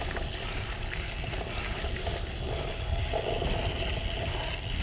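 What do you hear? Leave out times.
Cyclocross bike ridden hard over a rough course, heard from a camera on the bike or rider: steady rumble and rattle of tyres and frame with wind on the microphone.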